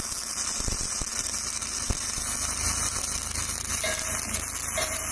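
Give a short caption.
MIG (gas metal arc) welding arc on steel plate, crackling steadily as the wire feeds into the weld pool.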